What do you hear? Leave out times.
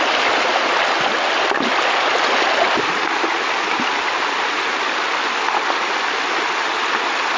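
Shallow river rushing over stones, a steady rush of flowing water with a few faint short knocks here and there.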